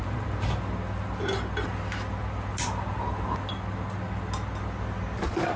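Light clicks and clinks of small objects being handled over a steady low hum, with a sharp click about two and a half seconds in as a jet lighter is sparked to light a candle in a glass jar.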